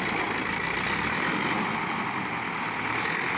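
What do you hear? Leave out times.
MF 560 tractor's diesel engine idling.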